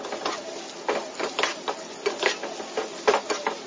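Wooden spatula stirring sliced shallots frying in oil in a nonstick frying pan: irregular scraping knocks against the pan, several a second, over a steady sizzle of the oil.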